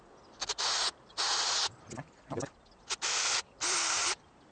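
Cordless drill run in about five short bursts, each up to about half a second, as a twist bit drills pilot holes through an aluminum bar into a wooden block.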